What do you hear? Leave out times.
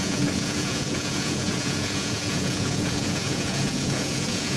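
Robotic MIG welding arc on a forklift mast: a steady hiss over a steady low hum.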